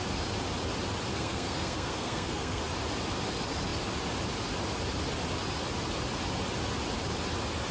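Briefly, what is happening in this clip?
Yoro Falls, a tall waterfall, pouring down: a loud, steady, unbroken rush of falling water.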